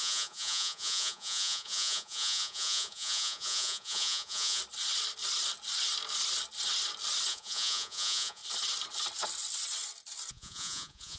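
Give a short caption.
Hand saw with large teeth cutting through a log, with quick, steady back-and-forth strokes.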